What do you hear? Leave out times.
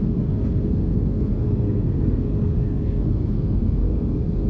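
Steady cabin roar inside an Airbus A319 airliner on descent, engine and airflow noise heard from a seat over the wing, with a faint steady hum running through it.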